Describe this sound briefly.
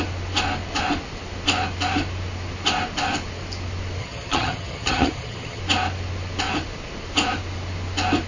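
Brother ScanNCut SDX1200 cutting machine drawing with a pen.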